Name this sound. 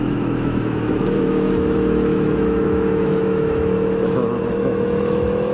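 motorcycle engine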